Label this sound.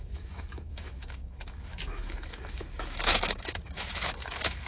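paper wrapper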